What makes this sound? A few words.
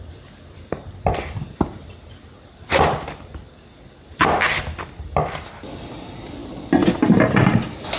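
knife chopping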